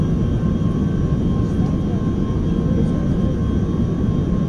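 Airbus A380 jet engines and airflow heard from inside the passenger cabin: a steady low rumble with several constant high tones running over it.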